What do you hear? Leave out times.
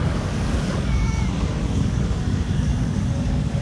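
Steady low rumble and hiss of wind on the microphone, with gentle surf washing onto the beach.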